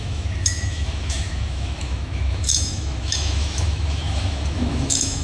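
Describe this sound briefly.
Metal nail clipper snipping a monkey's fingernails: about nine short, sharp clicks at irregular gaps, some in quick pairs.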